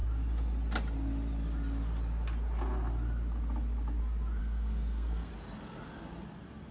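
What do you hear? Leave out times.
Outdoor ambience with small birds chirping over and over.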